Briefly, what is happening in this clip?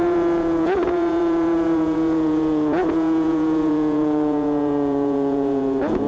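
2014 Kawasaki ZX-10R's inline-four engine through a straight-piped Akrapovic exhaust, running at speed.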